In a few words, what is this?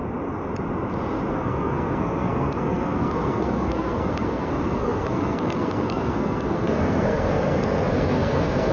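waterfall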